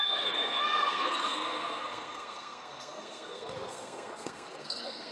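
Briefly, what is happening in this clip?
Futsal match in an echoing indoor hall: players' voices, ball kicks and bounces on the court.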